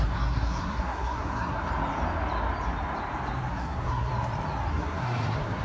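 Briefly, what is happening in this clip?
Outdoor ambience.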